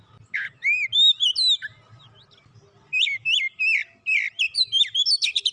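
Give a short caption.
Oriental magpie-robin (kacer) singing.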